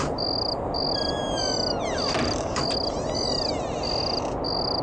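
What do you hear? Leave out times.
Night ambience of crickets chirping in an even pulsing rhythm.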